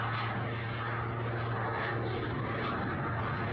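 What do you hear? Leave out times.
Jet Waco biplane, with a Pratt & Whitney R-985 radial on a three-bladed propeller plus a CJ610 jet, flying overhead under power.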